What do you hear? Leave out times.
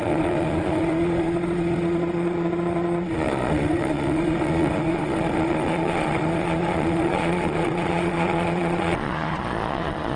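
Suzuki Hayabusa inline-four at full throttle on a top-speed run: the engine note climbs and drops at each upshift, about five shifts, each gear pulling longer.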